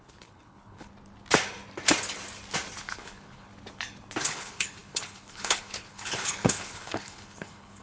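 A metal fence rattling and clinking as someone climbs it: a run of irregular sharp metallic rattles and jangles that starts about one and a half seconds in and thins out near the end.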